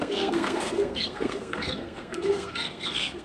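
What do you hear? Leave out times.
Hands crumbling and raking through dry red dirt in a tub, a continuous gritty rustling and crunching of soil and small clods.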